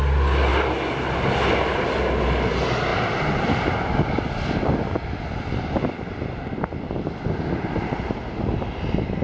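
A fixed-wing aircraft flying low past with a steady engine rumble that is loudest at the start and slowly fades away.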